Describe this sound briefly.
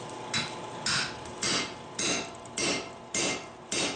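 Hand hammer striking a steel punch held on a red-hot steel bar on the anvil, punching a hole.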